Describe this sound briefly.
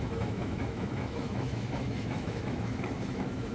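A KRL Commuter Line stainless-steel electric train runs along the platform with a steady low rumble of wheels on rail.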